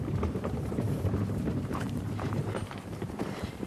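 Garden wagon loaded with bags of potting soil pulled over pine-straw mulch: a steady low rumble of rolling wheels with scattered clicks and rattles, along with footsteps.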